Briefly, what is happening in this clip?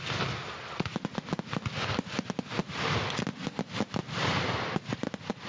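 Daytime aerial fireworks shells bursting in a dense, unbroken barrage: many sharp bangs in quick succession, at times so close together that they run into one another.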